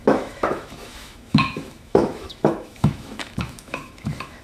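Wooden rolling pin rolling out pizza dough on a floured worktop: a run of knocks and short rumbles as it strikes and rolls on the counter, about two a second.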